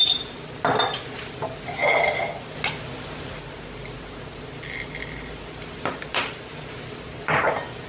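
Kitchenware clinking and knocking: a handful of sharp, separate hits as a measuring spoon taps and seasoning containers and a small bottle are handled and set down around a stainless steel mixing bowl.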